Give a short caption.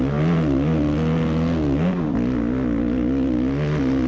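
Engine of an off-road race vehicle running hard over rough dirt, its pitch rising and falling again and again with the throttle.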